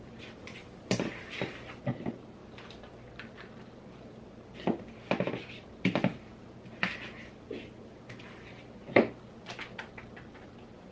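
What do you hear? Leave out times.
A spoon scraping and knocking against a mixing bowl as thick ricotta filling is stirred and scooped into a plastic bag, in irregular clicks and knocks.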